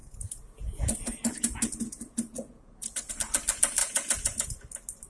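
Quick runs of small sharp clicks and taps, densest in the middle at several a second, from hands working the plastic clips and fittings on the dye tubes of a flow-visualization apparatus.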